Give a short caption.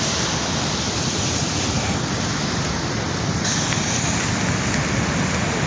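Outdoor seafront ambience: steady wind rushing over the microphone, mixed with surf and road traffic.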